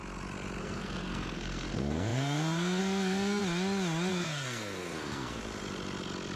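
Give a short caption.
Stihl MS 460 two-stroke chainsaw running at idle.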